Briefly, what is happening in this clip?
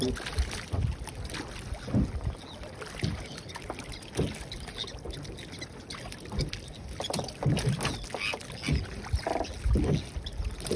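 Water slapping and lapping against the hull of a small open wooden boat at rest, with irregular knocks as the boat rocks and gear shifts in it.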